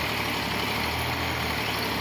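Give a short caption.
Diesel farm tractor engine running steadily under load as it tows a loaded trailer through deep mud.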